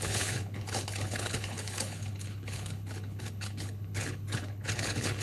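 A spoon scraping and tapping as cake mixture is spread into a baking tin lined with greaseproof paper, the paper crinkling, in quick irregular strokes. A steady low hum runs underneath.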